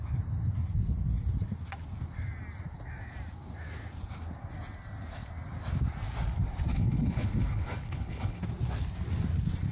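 Hoofbeats of a black quarter pony cantering on grass turf, with one sharp crack about one and a half seconds in, a polo mallet striking the ball. The hoofbeats get louder from about five and a half seconds in as the pony comes close.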